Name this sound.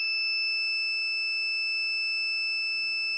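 3D printer buzzer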